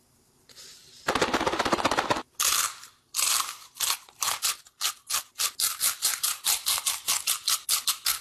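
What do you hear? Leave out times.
Crunchy rolled corn tortilla chips (Takis) being bitten and chewed close to the microphone.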